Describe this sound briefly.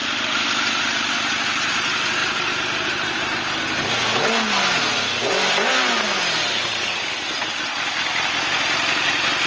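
Kawasaki Ninja ZX-10R inline-four motorcycle engine, swapped into a Daihatsu Hijet kei truck, idling steadily.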